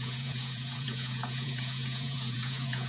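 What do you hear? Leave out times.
Sliced bitter gourd sizzling as it sautés in oil in a wok, with occasional clicks and scrapes of stirring and a steady low hum underneath.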